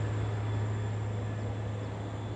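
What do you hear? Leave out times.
A work train of yellow on-track maintenance machines, among them a Plasser PTS-62, rolling past on the rails.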